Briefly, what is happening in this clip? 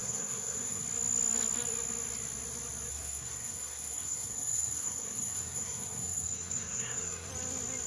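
Honey bees buzzing, a steady hum of wingbeats from many bees at the flowers.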